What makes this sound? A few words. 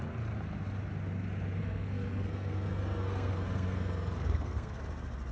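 UTV engine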